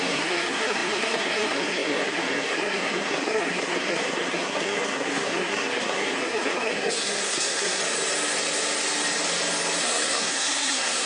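Circular saw of a round-log sliding-table sawmill running and cutting timber as the log carriage moves past the blade: a loud, continuous sawing noise over the steady tone of the saw's motor.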